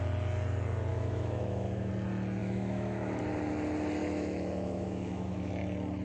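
Airboat's engine and large air propeller running loud and steady under way, the engine note changing pitch about one and a half seconds in.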